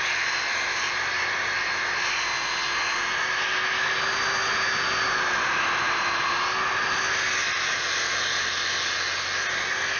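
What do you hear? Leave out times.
Electric orbital sander running steadily as its pad sands soft, not yet hardened glue squeeze-out off the face of an end-grain wood cutting board.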